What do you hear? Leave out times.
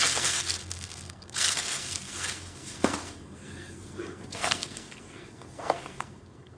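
Foam packing peanuts in a cardboard box rustling and crinkling as hands rummage through them, in irregular spells with a few short clicks.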